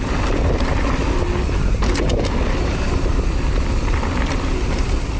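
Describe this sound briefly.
On-One Scandal hardtail mountain bike riding fast down a loose gravel and dirt trail: tyres crunching over stones, with the chain and bike rattling over bumps and a steady low rumble of air rushing past the camera.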